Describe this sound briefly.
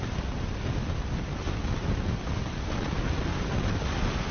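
Wind blowing across the microphone: a steady low rush with no let-up.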